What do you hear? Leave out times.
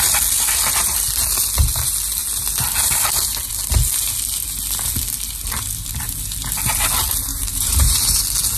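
Breaded fish fingers sizzling in hot oil in a frying pan, a steady hissing crackle.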